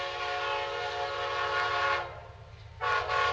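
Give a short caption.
Diesel locomotive air horn sounding a series of blasts of several notes at once, two short and three long, over the low rumble of a train. The last long blast sags in pitch as it ends, and the rush and clatter of the passing train follows.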